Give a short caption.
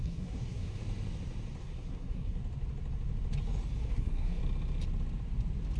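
Low steady rumble and vibration inside a car's cabin as the car rolls slowly up a ferry's steel loading ramp onto the vehicle deck. The shaking comes from the ramp surface, not from a fault in the car.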